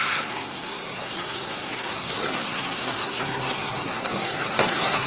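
Radio-controlled scale rock crawler driving through a shallow rocky stream: a steady whir from its electric motor and gears over the splash and rush of water around its tyres.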